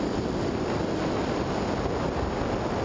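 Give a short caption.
Subaru Forester 2.5XT driven at speed on a circuit: wind rushing over an outside-mounted camera's microphone, mixed with engine and tyre noise.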